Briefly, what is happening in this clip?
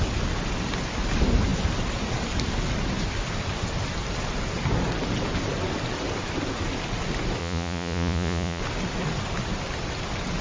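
Heavy rain falling steadily.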